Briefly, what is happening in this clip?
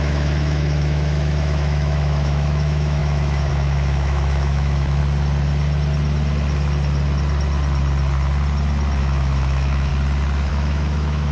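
New Holland TD80 tractor's diesel engine running steadily as the tractor works a muddy rice paddy with its rear implement.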